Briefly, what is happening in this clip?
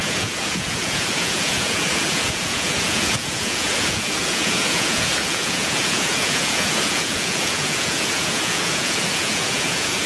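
Wind rushing through tropical forest canopy: a steady roar of stirring leaves and branches that swells and eases a little.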